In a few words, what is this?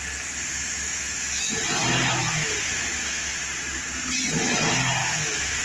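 truck engine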